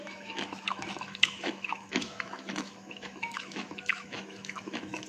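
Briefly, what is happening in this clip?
Close-up eating sounds: chewing fried flat rice noodles, with scattered light clicks of wooden chopsticks against a ceramic bowl. A steady low hum runs underneath.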